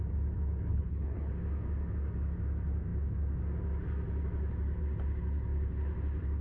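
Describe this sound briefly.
A tugboat's diesel engine running steadily underway: a deep, even drone with a fast pulse and a steady hum above it.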